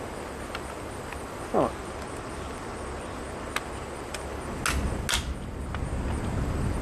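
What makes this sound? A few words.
pliers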